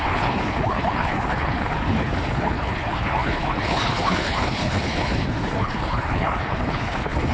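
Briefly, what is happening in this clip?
Steady rush of wind over the microphone of a camera riding on a road bike at speed, mixed with tyre and road noise, with scattered short rising squeaks.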